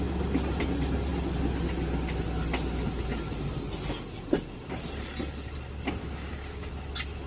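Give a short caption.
A road vehicle's engine heard from inside the cab while driving.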